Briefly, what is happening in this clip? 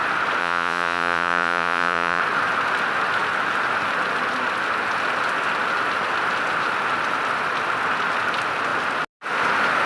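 Heavy rain pouring steadily onto paving and trees, a dense, even hiss.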